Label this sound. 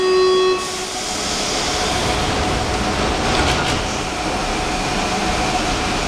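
subway train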